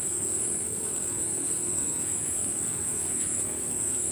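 Steady high-pitched insect drone from cicadas or crickets, held at one pitch without a break, over a low steady hum.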